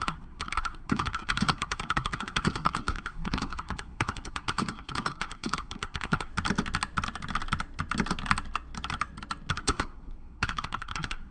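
Fast, continuous typing on a Drevo Durendal full-size mechanical keyboard with Outemu Red linear switches and double-shot ABS keycaps: a dense clatter of keystrokes, with a short pause about ten seconds in.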